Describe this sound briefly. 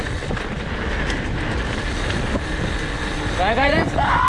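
Mountain bike riding fast over a dirt trail: wind buffeting the microphone over the steady rumble and rattle of the tyres and bike on the rough ground.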